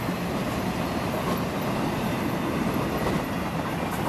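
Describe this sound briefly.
Steady noise of a long train's cars rolling past on steel wheels over the rails: passenger cars.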